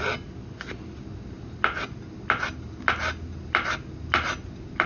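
Chef's knife slicing hard-boiled egg whites into thin strips on a plastic cutting board: six even taps of the blade on the board, a little over half a second apart, starting about two seconds in.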